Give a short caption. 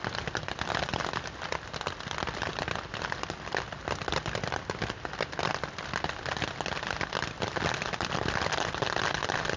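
Raindrops hitting a tent's fabric.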